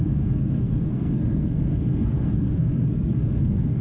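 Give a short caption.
Boeing 737-900ER heard from inside the passenger cabin: a steady low rumble of engines and airflow, with a few faint steady engine tones above it.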